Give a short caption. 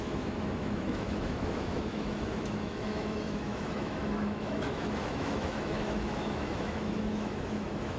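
Freight train of autorack cars rolling past at close range: a steady rumble and clatter of steel wheels over the rails, with a steady low tone running under it.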